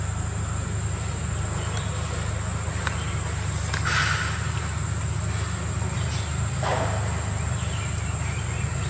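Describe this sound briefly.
Steady, high-pitched insect drone outdoors, one unbroken tone, over a steady low rumble.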